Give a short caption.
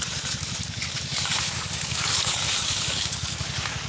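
Water hyacinth stems and leaves rustling and shallow muddy water splashing as hands pull the plants apart, over a steady low rumble.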